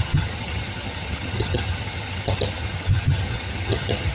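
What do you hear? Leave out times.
Computer keyboard keys and mouse buttons clicking: scattered short clicks, several in quick pairs.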